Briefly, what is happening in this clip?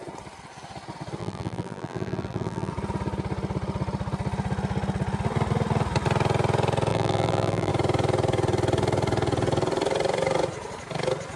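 Minibike's Predator 224 single-cylinder engine running while riding, the revs and loudness rising and falling.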